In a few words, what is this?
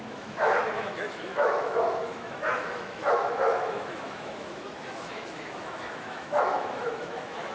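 dog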